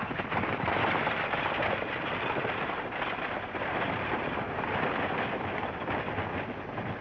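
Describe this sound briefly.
Horses galloping: a fast, dense clatter of hoofbeats.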